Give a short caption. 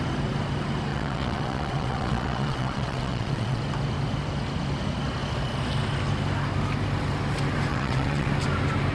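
Steady low hum of vehicle engines running and road traffic, the engine tones shifting in pitch now and then.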